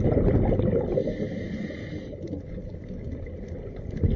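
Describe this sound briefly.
Scuba diver breathing through a regulator underwater: a hissing inhale.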